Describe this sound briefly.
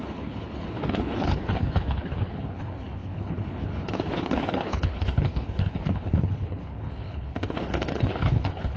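Aerial fireworks display: a constant low rumble of shell bursts.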